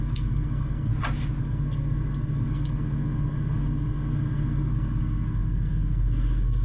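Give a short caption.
Scattered light clicks and taps from a boat stern light and its pole being handled, over a steady low hum.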